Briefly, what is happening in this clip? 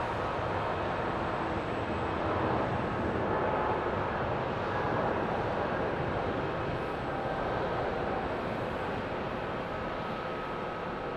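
Boeing 777 twin-engine jetliner at takeoff power.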